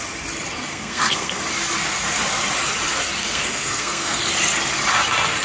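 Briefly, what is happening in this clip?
Vintage 1970s slot cars running around a plastic track, with a toy electric train running on its own track: a steady hissing whir of small electric motors and pickups on the rails.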